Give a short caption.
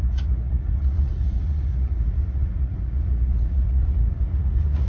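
Steady low rumble of a Jeep Gladiator pickup driving on a gravel road, tyre and engine noise heard from inside the cab. Scattered sharp ticks.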